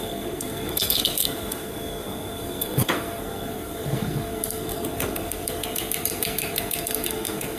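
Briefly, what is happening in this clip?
A miniature fork beating a quail egg in a small glass bowl.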